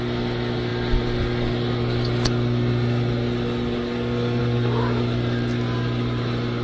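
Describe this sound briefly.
A steady low hum throughout, with a few faint clicks and taps.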